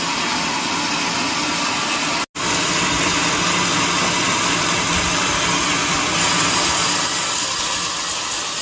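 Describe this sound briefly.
Sawmill band saw and its drive machinery running steadily.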